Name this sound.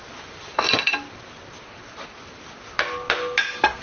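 metal tools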